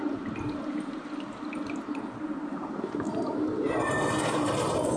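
Hot cooling water from a still's condenser draining out of a silicone hose into a plastic bucket: a faint trickle with small drips, splashing louder for about a second and a half near the end. A steady low hum runs underneath.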